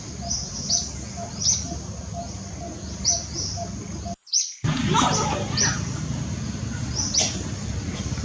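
Small birds chirping: short high chirps a few times a second over a steady low background hiss, with a brief dropout about halfway through.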